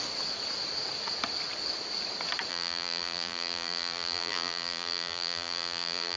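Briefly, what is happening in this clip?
Crickets chirring steadily and without a break through a calm night.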